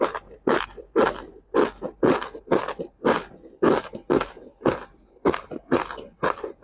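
A mouthful of crushed ice being chewed, close to the microphone: loud crisp crunches at a steady pace of about two a second.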